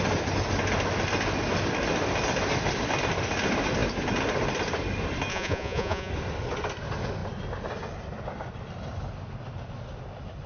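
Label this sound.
diesel train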